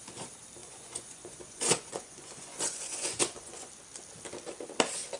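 Fingernails picking and tearing at the cardboard packaging of an action-figure box: several short scratching and ripping sounds, the strongest about two seconds in and near the end.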